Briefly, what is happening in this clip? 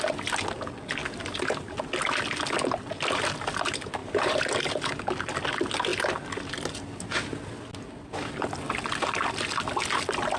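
Hands squeezing and crumbling soaked cement chunks in a bowl of water.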